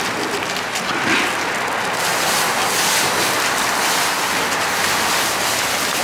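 A gloved hand squishing and tossing shredded vegetables through thick wet batter in a metal bowl, over a steady hiss.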